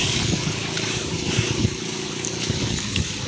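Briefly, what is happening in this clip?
Low, steady rumble of motor traffic close by, rising and falling unevenly.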